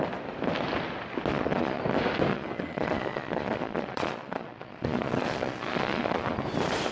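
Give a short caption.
Fireworks set off at many nearby houses: a continuous barrage of overlapping bangs and crackles.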